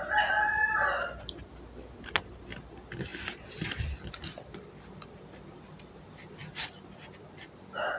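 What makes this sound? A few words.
rooster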